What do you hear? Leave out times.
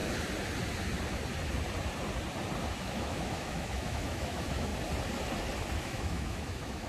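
Rough sea surf breaking and washing up a sandy beach, with wind rumbling on the microphone.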